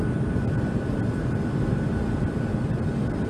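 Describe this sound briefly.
Steady in-flight cabin noise of a Boeing 737-700 heard from a window seat over the wing: its CFM56-7B engines and the rushing air make an even low rumble, with a thin steady tone above it.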